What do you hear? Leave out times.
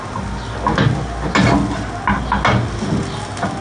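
Browned onions sizzling in a non-stick frying pan as a wooden spatula scrapes them out onto a plate, with about six sharp knocks of the spatula against the pan and plate.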